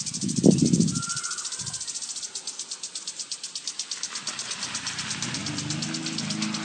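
Insects trilling in a fast, even pulse throughout. A brief low sound comes about half a second in, and a low steady hum joins about five and a half seconds in.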